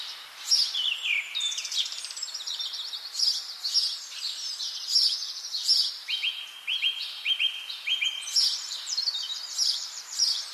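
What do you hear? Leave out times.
Songbirds singing in a dense spring chorus, many quick chirps and trills overlapping.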